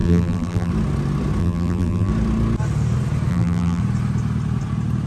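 Suzuki Hayabusa's inline-four engine running as the motorcycle is ridden at low speed, with a short rev right at the start. The engine note changes abruptly about three seconds in.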